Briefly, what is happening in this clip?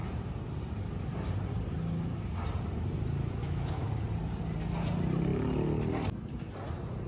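Motorcycle and small-vehicle traffic running close by on a city street, heard from a moving bicycle.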